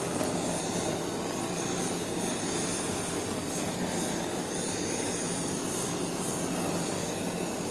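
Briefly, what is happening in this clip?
Butane torch flame running with a steady rushing hiss while it browns the cheese and pepperoni on top of a baked pizza.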